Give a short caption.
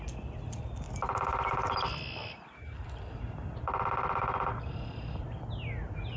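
A black-and-white woodpecker, which the owner takes for a downy woodpecker, drumming on a tree limb.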